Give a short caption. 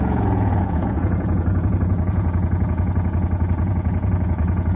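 CF Moto 850 quad's engine running while being ridden, its pitch rising and falling with the throttle.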